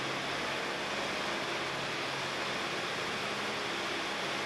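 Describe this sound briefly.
Diesel engine of a skid-steer loader running steadily while it is driven across the shed floor.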